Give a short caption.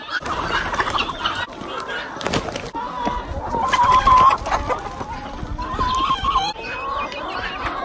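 A flock of laying hens clucking and calling.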